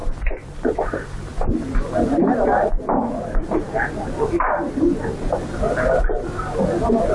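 Indistinct chatter of several people, with scattered clicks and knocks, over a steady low hum from the old soundtrack.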